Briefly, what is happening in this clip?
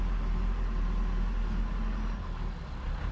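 JLG 10/55 telescopic handler's diesel engine running under hydraulic load, its speed rising and falling as the boom works. A few sharp knocks come through it.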